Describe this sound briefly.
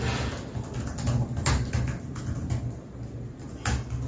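Fast typing on a Dell Inspiron 14 5430 laptop keyboard: a quick, uneven run of key clicks, with a low rumble underneath.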